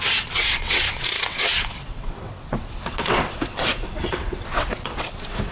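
A trigger spray bottle of wheel cleaner squirted quickly several times, a sharp hiss with each pull. Then come softer, irregular scrapes and rubs as a small detailing brush works into the wheel.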